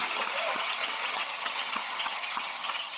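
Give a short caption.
Audience applauding.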